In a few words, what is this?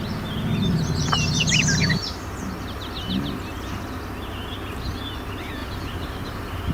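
bird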